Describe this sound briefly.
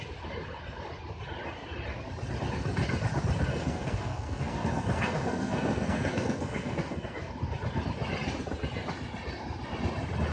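A pair of Alco-design diesel locomotives, a WDG 3A and a WDM 3A, hauling an express past at speed.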